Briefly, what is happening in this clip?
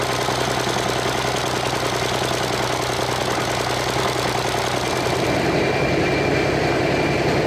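A large stationary engine with a heavy flywheel running steadily, driving a belt-and-pulley winch.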